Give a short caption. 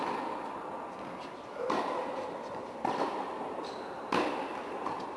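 Tennis ball struck by rackets and bouncing on a hard court in a rally.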